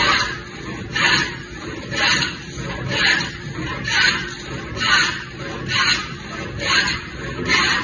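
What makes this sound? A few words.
hand plane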